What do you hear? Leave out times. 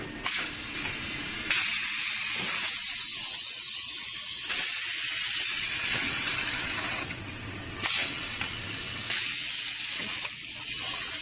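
Four-station rotary-table high-frequency welding and cutting machine running its cycle: a steady hiss over a low hum.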